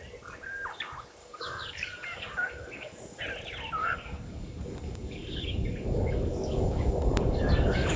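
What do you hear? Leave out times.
Many short, high chirps and twitters from small animal calls overlap throughout, over a faint steady hum.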